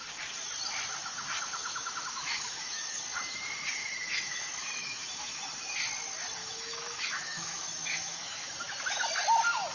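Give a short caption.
Nature ambience of insects chirping steadily, with scattered bird chirps and trills.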